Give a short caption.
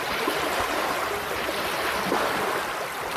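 Small waves lapping and washing onto a sandy, pebbly shore: a steady wash of water with irregular small splashes.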